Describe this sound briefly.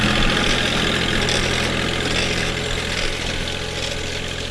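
Ford 1720 compact tractor's diesel engine running steadily under load as it pulls a four-row planter past.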